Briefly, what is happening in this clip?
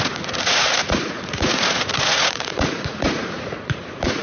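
Many fireworks exploding in quick, irregular succession.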